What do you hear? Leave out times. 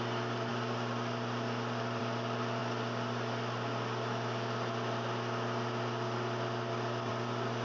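A 1200-watt LG microwave oven running: a steady deep electrical hum with higher overtones over an even airy whoosh from its fan.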